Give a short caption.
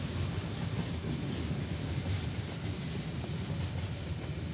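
KiwiRail freight train's loaded container flat wagons rolling past close by: steady, loud noise of steel wheels running on the rails.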